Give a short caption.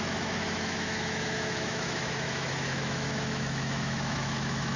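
Cummins NTA-855-G2 turbocharged inline-six diesel of a 300 kW generator set running steadily at its governed 1800 rpm while carrying a load of about 385 amps on the output cables.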